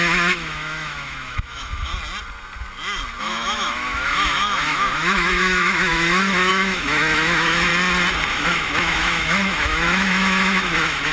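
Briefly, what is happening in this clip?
125cc two-stroke motocross bike engine heard from on board, revving hard and backing off again and again as the rider runs the dirt track.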